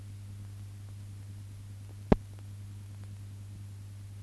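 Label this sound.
soundtrack hum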